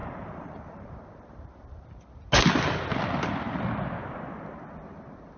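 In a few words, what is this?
rifle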